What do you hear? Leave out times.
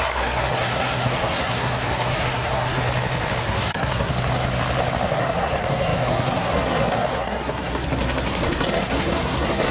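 Helicopter lifting off and climbing away, its engine running steadily under a rapid, regular beat from the rotor blades.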